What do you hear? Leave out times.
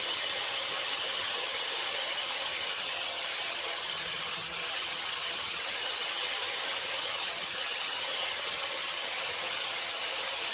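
Electric angle grinder with a thin cutting disc running at full speed with a steady whine, cutting through a braided stainless aeroquip brake hose wrapped in electrical tape.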